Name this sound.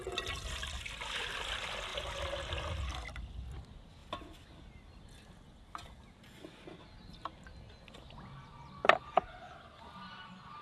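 cooking utensils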